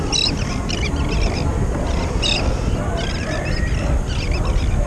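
Birds calling in short, scattered notes, the clearest about half a second in and again about two and a half seconds in, over a low rumble of wind on the microphone.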